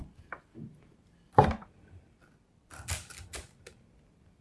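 Hands handling dry bars of soap: a few sharp taps and clicks, a louder knock about one and a half seconds in, and a short patch of crisp, scratchy clicks around three seconds in.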